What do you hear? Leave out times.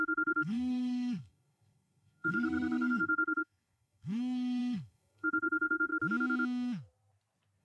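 Mobile phone ringtone.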